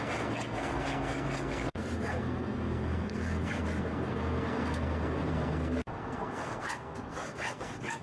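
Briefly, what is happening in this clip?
A hand tool rasps through dried corn cob in quick repeated strokes, in several separate stretches.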